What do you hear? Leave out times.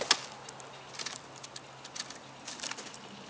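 Scattered sharp clicks and taps over a steady outdoor background.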